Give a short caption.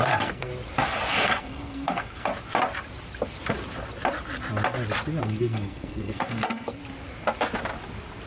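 A knife scraping the scales off a large fish, in runs of quick rasping strokes with short pauses between.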